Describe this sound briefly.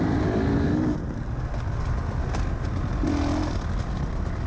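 Beta 300 two-stroke single-cylinder enduro bike engine running under load while ridden over a dirt track. The pitch rises in several short bursts of throttle along the way.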